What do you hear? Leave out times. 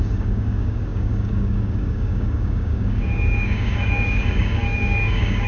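Steady low hum of engine-room machinery.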